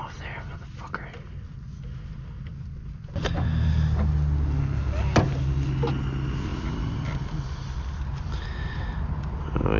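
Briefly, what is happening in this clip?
Hands and tools working on radiator hoses under a car.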